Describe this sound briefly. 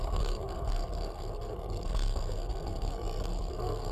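Bicycle rolling over stone paving and cobbles.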